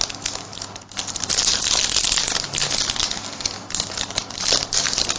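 Shiny foil wrapper of a trading-card pack crinkling and tearing as it is opened by hand, in an uneven run of rustles loudest about one and a half seconds in.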